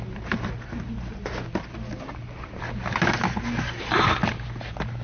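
Cardboard shoebox being pulled off a store shelf and handled: scattered light clicks, knocks and rustles, busiest about three to four and a half seconds in, over a steady low hum.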